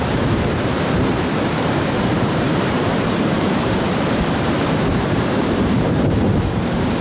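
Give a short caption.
Hurricane eyewall wind blowing steadily with heavy driving rain, the gusts buffeting the microphone.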